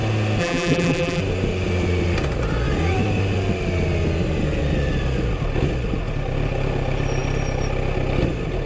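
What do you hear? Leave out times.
Kawasaki Z900RS inline-four engine and exhaust on the move.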